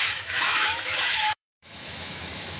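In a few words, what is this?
spatula scraping pan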